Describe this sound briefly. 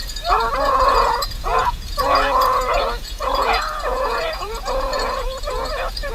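Beagles baying while running a rabbit.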